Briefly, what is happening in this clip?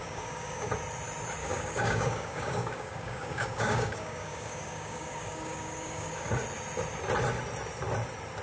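Komatsu hydraulic crawler excavator's diesel engine running steadily under load, with repeated sharp knocks and cracks as the bucket digs into soil and roots.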